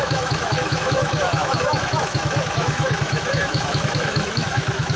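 A vehicle engine idling with a steady low throb of about eight beats a second, with faint voices of people in the background.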